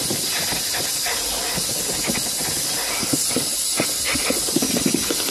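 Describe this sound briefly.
Vacuum cleaner hose nozzle sucking over car floor carpet: a steady high hiss of air rushing into the hose, with scattered small clicks and rustles as the nozzle works the carpet.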